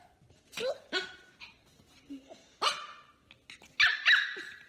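Three-month-old Pomeranian puppy barking in play: a string of short, high-pitched barks, the loudest two close together about four seconds in.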